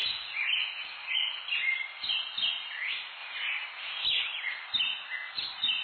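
Small birds chirping and whistling over a steady background hiss, an outdoor ambience of many short, rising calls.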